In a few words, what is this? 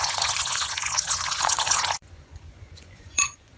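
knife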